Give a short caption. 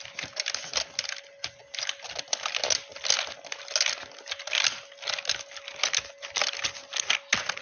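Typing on a Razer computer keyboard.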